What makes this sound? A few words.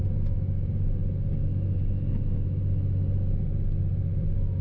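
vehicle engine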